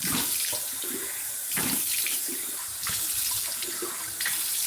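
Bathroom sink tap running, with water splashing as hands scoop it up to rinse a face, in surges about every second and a half.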